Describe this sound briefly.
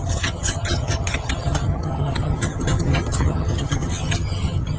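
Hoof knife paring a small horse's hoof: a string of short, irregular scraping cuts and clicks as the blade shaves the horn, over a steady low rumble.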